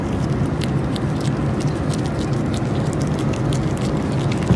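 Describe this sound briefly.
Small-clawed otter chewing jerky: scattered small clicks and smacks.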